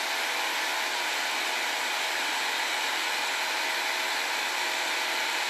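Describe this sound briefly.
Handheld electric power saw running steadily as its blade cuts into the metal casing of an electric motor being scrapped for its copper windings.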